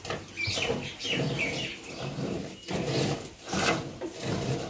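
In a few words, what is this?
hand milking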